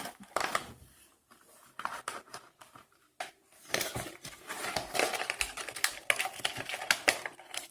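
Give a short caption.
Cardboard toy box being opened and handled.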